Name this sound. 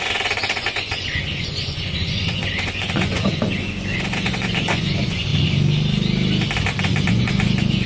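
metal parts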